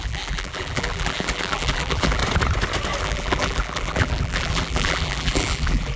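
Mountain bike rolling fast down a wet, muddy trail: tyre noise and splashing through standing water, with a constant clatter of small knocks and rattles from the bike. Wind rumble on the handlebar-mounted camera's microphone runs underneath.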